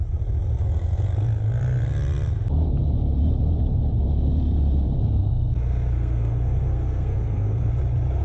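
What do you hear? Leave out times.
Dirt bike engine running while riding over a rocky trail, heard through an onboard camera with heavy low rumble and clattering from the stones. The sound changes abruptly several times where clips are cut together.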